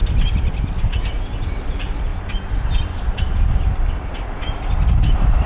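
Outdoor background: scattered faint bird chirps over a steady low rumble that grows louder near the end.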